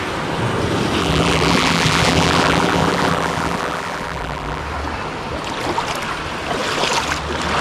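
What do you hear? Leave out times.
Small waves of a calm sea washing over pebbles, heard with the microphone at the water's surface, with a few louder surges and some wind on the microphone.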